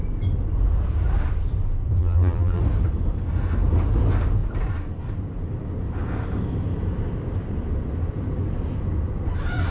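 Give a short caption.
Munich tram running on rails, heard from on board: a steady low rumble with several short clattering knocks from the wheels and track.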